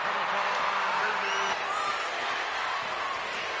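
Arena crowd cheering after a made three-pointer, a steady roar with a few voices faintly over it.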